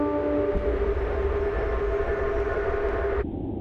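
A loud, steady low rumble with a droning tone held over it, which drops off sharply about three and a half seconds in.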